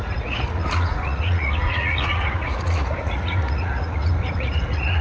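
Small birds chirping repeatedly over a steady low outdoor rumble.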